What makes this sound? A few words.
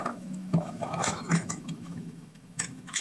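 handling noise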